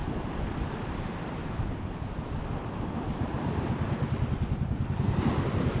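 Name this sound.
ocean waves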